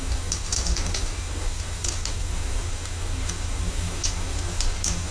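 Typing on a computer keyboard: scattered, irregular key clicks as a name is typed and corrected, over a steady low hum.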